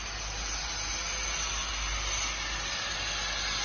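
Box beam roll forming line running: a steady, even hiss with a low hum beneath.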